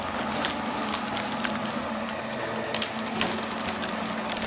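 Twin-shaft shredder cutting cardboard: a steady motor hum under irregular sharp cracks and snaps as the cutter discs tear the boxes apart.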